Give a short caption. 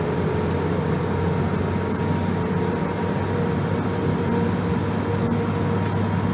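Steady cabin noise of a Boeing 787-8 taxiing, heard from a seat over the wing.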